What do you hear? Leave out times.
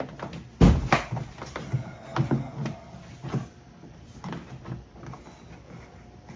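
Scattered clicks and knocks of a plastic interior trim panel being lined up and pressed back onto a Toyota RAV4's tailgate.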